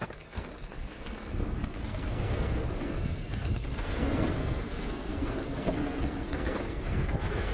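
Mountain bike rolling fast down a dirt trail: tyre rumble and bike rattle, with wind rushing over the camera microphone. It grows louder as speed builds about one and a half seconds in, then stays steady.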